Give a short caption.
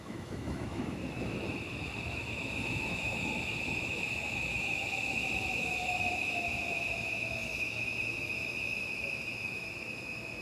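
An electric train running.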